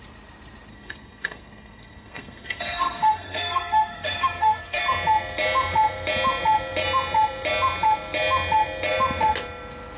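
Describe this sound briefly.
Carved wooden one-day cuckoo clock calling the hour: its two-note falling cuckoo call repeats about a dozen times in a steady rhythm.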